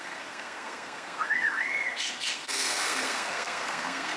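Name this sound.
rain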